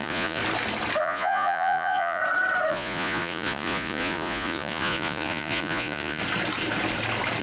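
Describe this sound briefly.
Steady rush of water running into a tarpaulin koi pond.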